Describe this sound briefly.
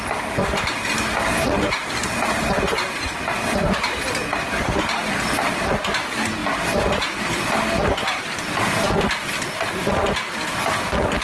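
MB-C12 paper cup forming machine running at production speed, a steady rhythmic mechanical clatter of many short knocks over a constant hiss.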